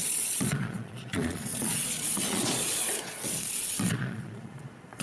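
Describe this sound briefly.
BMX bike riding across concrete and up a ramp: the rear hub's freewheel ratchet clicks as it coasts over the tyres' rolling noise. Several sharp knocks come from the bike hitting the ramp.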